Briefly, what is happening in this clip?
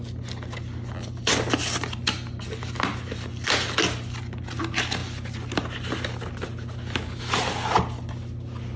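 Cardboard and plastic packaging being handled: rustling and a series of short scrapes as a box sleeve is slid off and a clear plastic seal strip is peeled and torn from the box.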